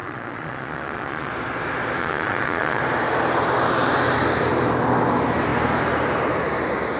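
A vehicle passing on the highway beside the pond: tyre and engine noise that swells over several seconds, is loudest a little past the middle, then fades. A steady low hum runs under it.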